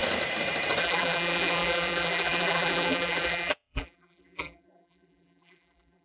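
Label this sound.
hand mixer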